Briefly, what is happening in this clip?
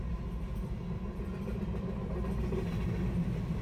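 Freight train cars (boxcars, a gondola and tank cars) rolling steadily past over a grade crossing: a continuous low rumble with the clatter of steel wheels on the rails.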